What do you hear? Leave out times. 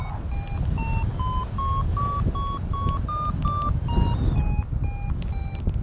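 Paragliding variometer (XCtracer Mini IV) sounding its climb tone.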